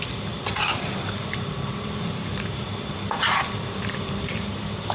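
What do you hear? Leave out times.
Wet squelches of a hand kneading raw beef chunks into thick spice paste in a metal pot.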